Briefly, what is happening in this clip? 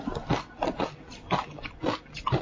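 Hard frozen ice cubes being bitten and chewed close to a clip-on microphone.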